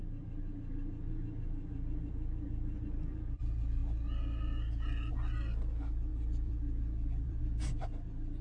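Steady low rumble of an idling vehicle engine, a little louder from about three and a half seconds in. A brief pitched, voice-like sound comes about four and a half seconds in, and a single sharp click about seven and a half seconds in.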